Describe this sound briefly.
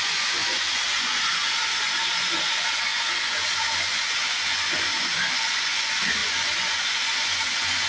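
Handheld power saw cutting into the perpend mortar joints and damaged brick faces, cutting them back to take brick slips. After a few light knocks.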